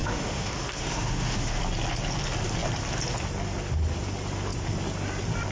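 Rice and vegetable kababs deep-frying in hot oil in a pan: a steady, fine crackling sizzle.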